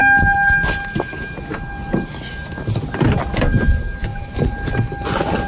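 Hand tools being rummaged through on a vehicle's floor: scattered knocks and metal clinks, the loudest about three seconds in, over a faint steady high tone.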